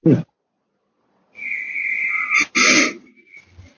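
A person's drawn-out wheezing, whistling breath starting about one and a half seconds in, ending in a short sharp burst, like a wheezy laugh or a sneeze.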